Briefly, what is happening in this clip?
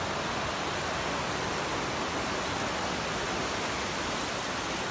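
Rushing floodwater.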